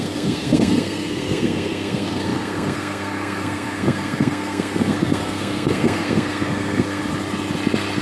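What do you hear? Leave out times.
Distant farm tractor's diesel engine running steadily under load as it pulls a tillage implement across a stubble field, heard as a low drone whose pitch shifts in the later part as the tractor comes closer. Irregular crackling bursts break in over the drone.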